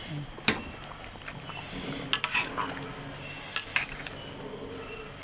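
Metal spatula clinking and scraping against a wok while stirring cassava leaves in hot water, with several sharp clinks at irregular intervals.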